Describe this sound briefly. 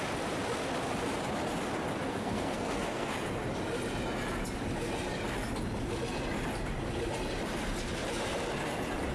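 Freight train cars rolling past, steady and loud: the rumble of steel wheels on rail with a clickety-clack over the rail joints, as enclosed autorack cars give way to double-stack container well cars.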